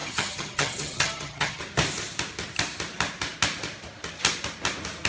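Boxing gloves smacking focus mitts in a fast, even flurry of punches, about five hits a second, with one harder hit about two seconds in.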